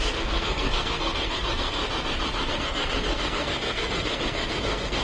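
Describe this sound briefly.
Ghost-box radio sweep through a small speaker: a steady hiss of static chopped into rapid, even pulses as the device scans.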